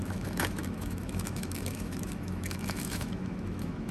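Crinkling and tearing of a trading card pack wrapper as it is ripped open and the cards are pulled out: a run of irregular crackles that thins out near the end.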